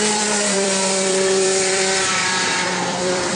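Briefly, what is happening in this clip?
Several Rotax Max 125 cc two-stroke kart engines running together, a dense overlapping buzz as the karts pull away.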